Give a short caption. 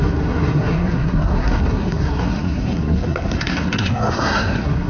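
Wind buffeting the microphone over the wash of small waves against shoreline rocks.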